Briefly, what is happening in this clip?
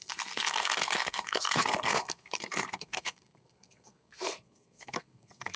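Foil wrapper of a Prestige football card pack being torn open and crinkled.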